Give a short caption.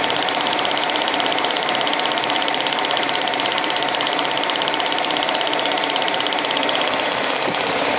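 SAFO DZXA belt-and-disc sander running with no workpiece on it.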